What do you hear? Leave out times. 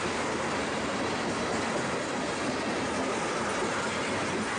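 Freight train of tank cars rolling past close by: loud, steady noise of steel wheels running on the rails.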